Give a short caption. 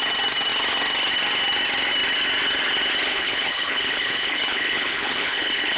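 Pneumatic jackhammer hammering steadily into a concrete sidewalk, a loud, rapid, unbroken chatter.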